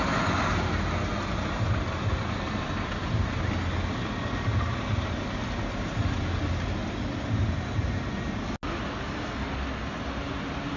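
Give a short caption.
An articulated Mercedes-Benz Citaro city bus driving past.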